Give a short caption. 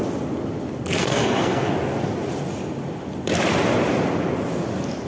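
Ceremonial guard's boots stamping on a stone floor in a slow drill march.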